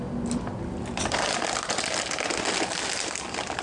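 Plastic snack bag of corn and rice puffs crinkling as it is handled, starting about a second in and running for a couple of seconds in irregular crackles.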